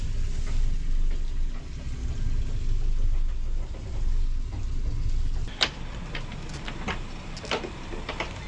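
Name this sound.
rumble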